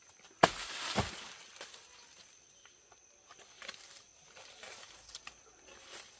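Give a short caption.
A machete chopping into the soft, fibrous trunk of a banana plant.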